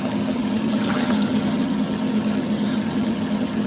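Steady machine hum holding one constant low tone with weaker overtones: an engine or motor running.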